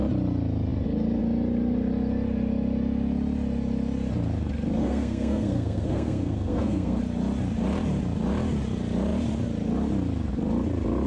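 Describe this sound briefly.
Kawasaki KFX 700 ATV's V-twin engine being ridden, revving up and down over and over.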